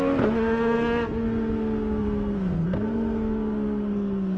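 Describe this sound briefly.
Yamaha MT-09 SP's inline three-cylinder engine through an Akrapovic carbon racing exhaust, under way and pulling through the gears. The revs rise and fall repeatedly.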